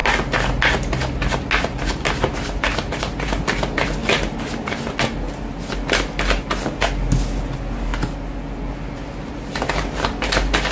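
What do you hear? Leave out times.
A deck of tarot cards being shuffled and dealt by hand: quick runs of light card clicks and slaps, broken by short pauses, over a faint low hum.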